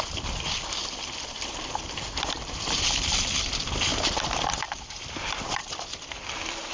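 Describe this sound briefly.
Rigid singlespeed mountain bike rolling down a dirt trail: steady tyre and wind rumble.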